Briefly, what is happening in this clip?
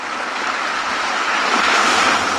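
Small waves breaking and washing up a sandy beach.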